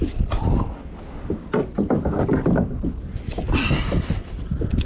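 Irregular knocks and thumps of fishing rods and a spinning reel being handled against a plastic kayak while a hooked fish is being brought in, with a short hiss about four seconds in.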